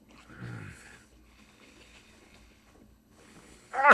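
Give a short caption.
A man's wordless disgusted noises while tasting something foul.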